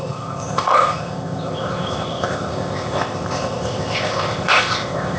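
Two sharp metallic clinks of a steel pudding tin knocking against the steamer pan and rack as it is gripped with a cloth, about a second in and again near the end, over a low steady hum.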